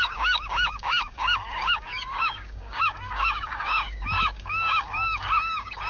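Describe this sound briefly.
A flock of gulls calling, rapid repeated arched cries overlapping one another.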